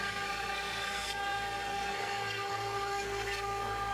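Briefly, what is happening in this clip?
CNC router spindle running steadily with a high, even whine as a small ball-nose cutter carves a wood relief. The machine's lower hum shifts pitch a few times as the axes change direction.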